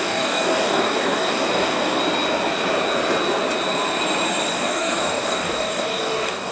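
Barcelona Alstom Citadis low-floor electric tram passing close by, with running noise on the rails and a steady high-pitched whine in several tones. The whine stops about six and a half seconds in, and the sound fades as the tram moves away.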